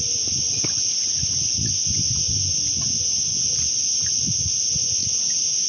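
Chorus of cicadas buzzing, a steady high-pitched drone with no pauses, over a faint low rumble.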